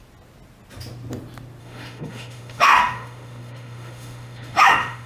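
Shiba Inu barking twice, two loud single barks about two seconds apart, over a low steady hum that starts about half a second in.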